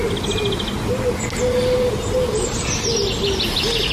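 A pigeon cooing over and over in low, hooting phrases, with small songbirds chirping higher up: a short rapid trill about half a second in and more chirping near the end.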